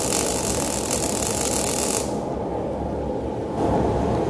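STT (Surface Tension Transfer) MIG welding arc crackling on an open-root pipe pass, then cutting off suddenly a little over two seconds in as the bead is finished. A lower steady mechanical rumble carries on after it and gets louder near the end.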